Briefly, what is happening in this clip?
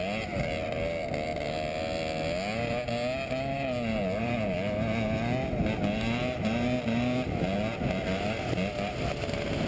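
ČZ 250 two-stroke motocross motorcycle engine running hard while towing a skier.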